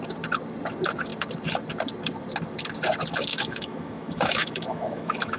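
Trading cards and their packs being handled at a table: a run of light crinkles and clicks, with a louder knock about four seconds in.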